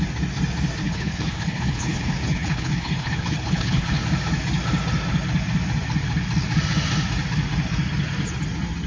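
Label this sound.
locomotive engine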